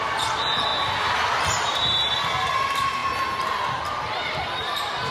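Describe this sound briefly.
Volleyball play in a large sports hall: a ball being hit and bouncing on the hardwood court, with players' and spectators' voices all through, everything echoing in the hall.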